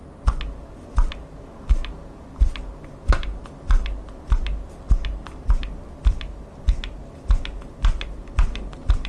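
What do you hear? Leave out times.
Daiwa Alphas SV TW baitcasting reel's SV inductor brake clicking as the spool is spun with the brake set to maximum: each sharp click is the inductor being pulled back by its spring.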